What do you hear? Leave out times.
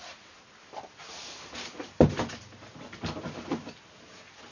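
Plastic packaging rustling and toys clattering as items are pulled from a shipping box.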